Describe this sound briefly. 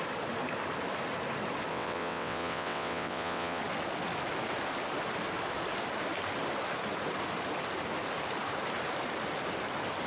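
Shallow mountain stream rushing over rocks.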